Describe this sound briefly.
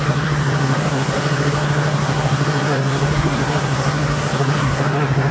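Machinery running with a steady low hum over a dense mechanical din.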